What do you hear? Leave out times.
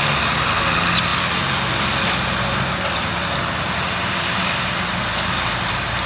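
Kubota M6040SU tractor's diesel engine running steadily under load as its rear rotary tiller churns dry soil, with scattered small clicks and rattles over the engine.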